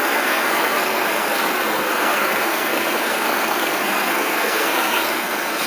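Electric interurban railcar approaching along the track: a steady running noise of steel wheels on rail and its traction motors, with no horn.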